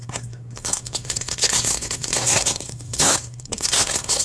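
Wrapper of a hockey trading card pack crinkling and tearing as it is handled and ripped open by hand, with sharper crackles about three and four seconds in.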